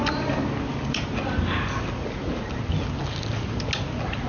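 Eating sounds: a few short, sharp smacks and clicks while red pomelo segments are peeled apart and chewed, the loudest about a second in and near the end.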